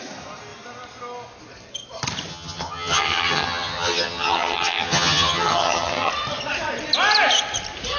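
An indoor volleyball rally: after a quieter start, the ball is struck sharply again and again from about two seconds in, with sneakers squeaking on the court and players calling out, echoing in a large hall.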